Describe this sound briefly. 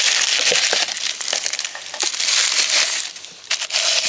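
Tissue paper crinkling loudly in repeated bouts as it is pulled open inside a gift box.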